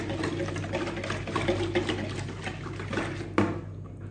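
Wire balloon whisk beating a runny batter in a plastic bowl: a fast, even rattle of wire against bowl and liquid. It ends about three and a half seconds in with one sharp knock as the whisk is set down against the bowl.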